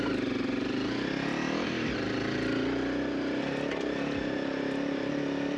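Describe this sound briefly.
Honda CRF250 single-cylinder four-stroke motorcycle engine pulling under way.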